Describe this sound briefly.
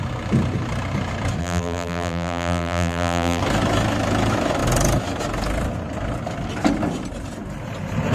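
Mahindra 575 DI tractor's four-cylinder diesel engine running.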